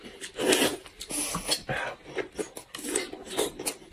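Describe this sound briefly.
Close-miked eating sounds: wet chewing, smacking and slurping.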